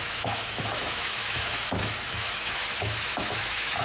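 Chilli paneer sizzling in a frying pan as it is stirred with a wooden spatula, with scattered knocks of the spatula against the pan; the loudest knock comes about two seconds in.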